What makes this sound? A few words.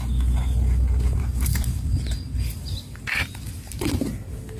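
plastic bowl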